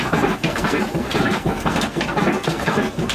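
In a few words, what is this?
diesel engine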